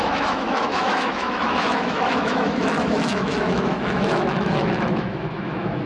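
A MiG-29A fighter's twin Klimov RD-33 turbofan engines running loud and steady during a hard display turn: a dense jet roar with a ragged crackle through it.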